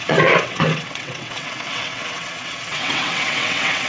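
Hot oil sizzling in a metal kadai as ground gongura leaf paste goes into the tempering, with two sharp knocks about half a second in. The sizzle grows louder about three seconds in as a spoon stirs the paste through.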